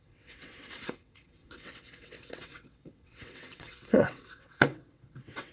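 A cloth damp with isopropyl alcohol rubbed over the aluminum top plate of a small soldering hot plate: soft scrubbing, on and off, to clean off flux residue. There are two sharp knocks about four and five seconds in.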